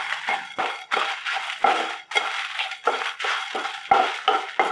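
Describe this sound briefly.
Wooden spatula stirring whole spices as they dry-roast in a nonstick pan: dried red chillies, coriander seeds, cumin, fennel and black peppercorns.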